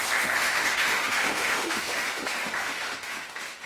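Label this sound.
applause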